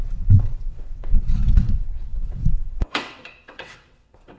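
The 1942 Silver King Model 41 tractor's four-cylinder engine being cranked over, a heavy low rumble with uneven thuds about twice a second, hard to crank after its stuck valves were freed. It stops abruptly about three seconds in, leaving only faint metallic clicks.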